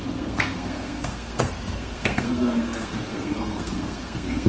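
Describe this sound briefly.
Scattered, irregular clicks from an Apple Magic Mouse and an Apple keyboard being used at a computer, over a low steady room hum.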